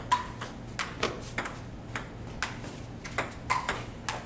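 Table-tennis rally: a celluloid-style ping-pong ball clicking back and forth off the paddles and the Kettler table, a quick, uneven run of about two to three sharp ticks a second.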